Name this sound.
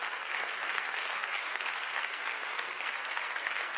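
audience applause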